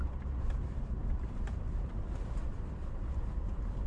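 Four-wheel-drive vehicle driving slowly along a gravel desert trail: a steady low rumble of engine and tyres, with a few light clicks.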